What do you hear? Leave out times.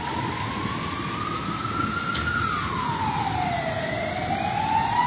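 Emergency vehicle siren wailing.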